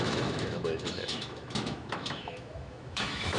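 A garden shed's panel door rattling and clattering as it is pushed and tried while locked, with a few short knocks and a sharp clack about three seconds in.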